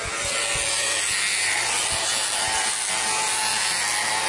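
Electric hair clippers running with a steady hum as they shave the hair at the back of the head down short.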